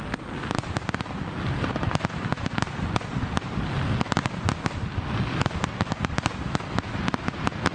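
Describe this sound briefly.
Fireworks going off in a rapid barrage.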